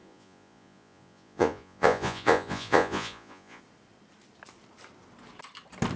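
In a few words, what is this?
knocking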